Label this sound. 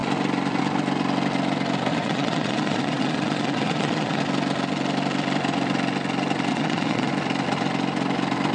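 motorcycle engine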